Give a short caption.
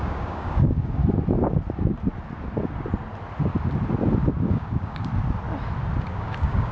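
Wind buffeting a handheld phone's microphone, an uneven low rumble that comes and goes in gusts, with bumps of handling noise as the camera is moved around.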